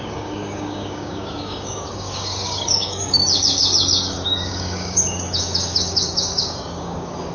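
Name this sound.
bird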